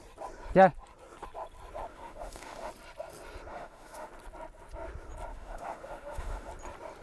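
Dogs panting in quick, short breaths that run on steadily and quietly.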